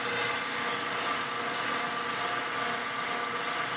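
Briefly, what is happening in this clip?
Industrial refrigeration compressor running in an ice plant machine room: a loud, steady mechanical drone with constant whining tones that never changes.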